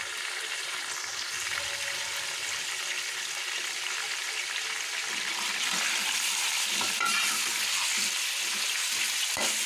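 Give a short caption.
Chicken pieces sizzling in hot oil in a metal pot while a metal spoon stirs them.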